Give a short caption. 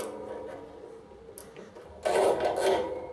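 Scattered clicks and light handling noises of hands working cables, screws and plastic parts at an air compressor's pressure switch.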